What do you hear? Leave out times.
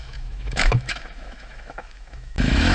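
Onboard helmet-camera sound of a KTM single-cylinder supermoto.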